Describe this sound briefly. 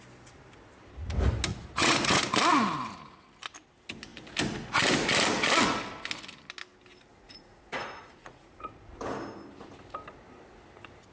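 Metal brake parts and hand tools being handled at a van's front brake caliper.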